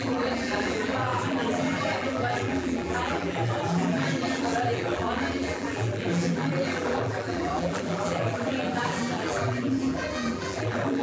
the city, the country & me: february 11, 2010
Berlin, Deutschland, 11 February 2011